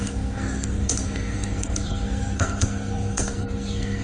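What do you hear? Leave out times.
Computer keyboard keystrokes, a few separate clicks spread out rather than a fast run, over a steady low electrical hum.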